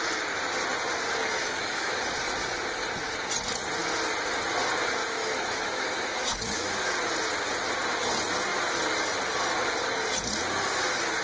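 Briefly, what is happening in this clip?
1995 Ford Mustang 3.8-litre V6 running and being revved repeatedly, its pitch rising and falling, under a steady high hissing whistle. The whistle is air being drawn in at a leaking joint between the PCV valve and its hose, a vacuum leak.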